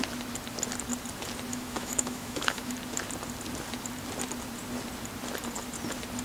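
Footsteps of someone walking on a paved road: light, irregular clicks and taps, over a steady low hum.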